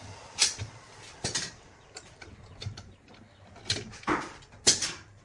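Steel bar clamps being loosened and taken off a glued stack of wooden rings: scattered sharp metal clicks and clacks as the screws are turned and the sliding jaws knock along the bars, about five loud ones among smaller ticks.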